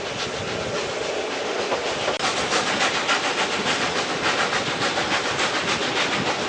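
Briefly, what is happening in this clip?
Ex-South Australian Railways 520-class 4-8-4 steam locomotive running under steam, heard close from the train. Its exhaust beats mix with a steady, rapid clatter of wheels on rail.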